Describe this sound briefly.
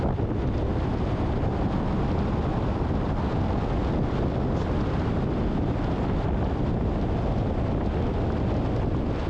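Steady, loud wind buffeting the microphone: an unbroken rush with a heavy low rumble.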